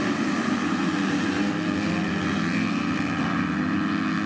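A full gate of motocross dirt bikes accelerating hard together off the start, many engines at high revs blending into one loud, dense drone. The sound drops out briefly just before the end.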